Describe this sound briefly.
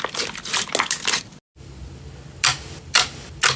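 Clear slime squeezed and pressed by hand, giving sharp sticky pops and clicks.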